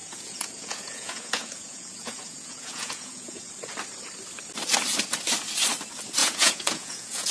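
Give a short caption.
Split bamboo slats clicking and clattering as they are handled and laid into a woven bamboo panel.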